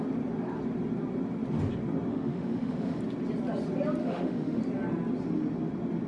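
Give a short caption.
Steady low mechanical hum of room equipment.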